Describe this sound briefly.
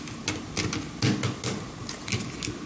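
Irregular small plastic clicks and taps as press-fit LCD mounts are pushed by hand into a 3D-printed plastic case, with a few sharper clicks among fainter ticks.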